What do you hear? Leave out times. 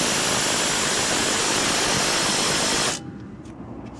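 Cordless impact wrench driving the three front wheel hub bolts into the steering knuckle. It runs in four long bursts.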